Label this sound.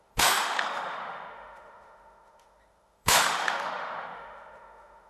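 revolver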